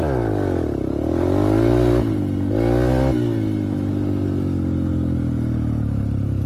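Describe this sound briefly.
Honda dirt bike's single-cylinder engine being ridden hard, its pitch climbing and dropping back again and again as the throttle is opened and closed.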